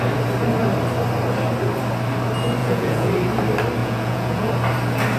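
Restaurant room noise: a steady low machine hum under faint background voices, with a few light clicks near the end.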